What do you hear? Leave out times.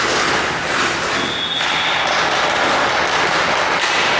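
Hockey skate blades scraping and carving on rink ice, with the stick blade knocking and tapping against the puck during stickhandling.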